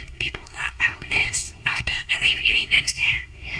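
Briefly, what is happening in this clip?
A woman whispering at length, in short unvoiced phrases. A few soft thumps fall among the whispers.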